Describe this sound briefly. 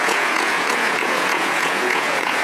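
Large crowd applauding steadily in a standing ovation, with voices mixed in.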